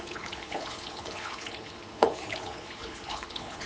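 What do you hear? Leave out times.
Wooden spoon stirring sugar into plum purée in a large stainless steel pot: liquid swishing.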